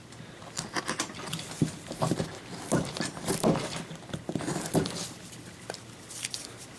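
Hand chisel cutting into a basswood block: a series of short, irregular cuts and scrapes as the blade shears the wood for a stop cut, the loudest about two and a half to four and a half seconds in.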